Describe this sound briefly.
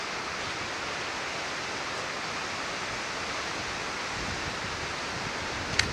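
Steady wind noise rushing on the microphone.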